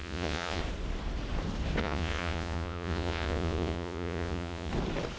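Wind buffeting the microphone, with skis hissing and scraping over snow in a series of turns. Quieter near the end.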